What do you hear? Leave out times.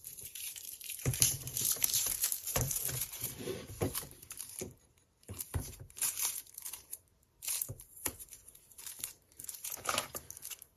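Close handling sounds of a paper drink carton and a glass of ice cubes: scattered clicks, rustles and tearing as the carton is picked up and opened.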